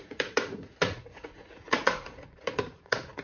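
Irregular sharp clicks and taps of hard plastic, about a dozen, as a stick-on wing mirror cover is handled against the mirror housing.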